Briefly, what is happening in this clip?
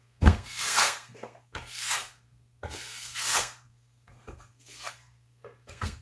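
Steel notched trowel scraping and smearing tile adhesive across a plaster wall in irregular strokes, some short and some drawn out, over a faint steady low hum.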